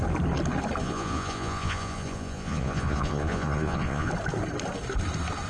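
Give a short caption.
Underwater ambience heard through a camera housing: a low, uneven rumble of water and bubbles with a faint hiss and a few scattered sharp clicks.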